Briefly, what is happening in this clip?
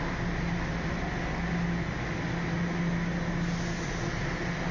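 Toronto Rocket subway train.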